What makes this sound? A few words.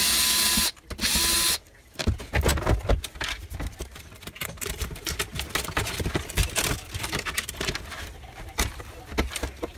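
electric screwdriver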